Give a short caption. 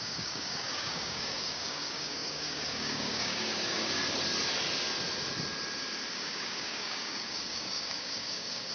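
Seaside ambience: surf washing on the rocky shore under a steady high shrilling of summer insects.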